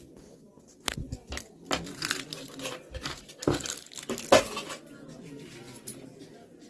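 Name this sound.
handling noise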